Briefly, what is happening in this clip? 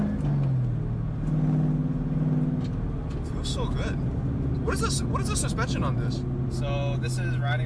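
Cabin sound of a supercharged 2007 Mustang GT's 4.6-litre V8, with an off-road H-pipe exhaust, driving with a steady low drone.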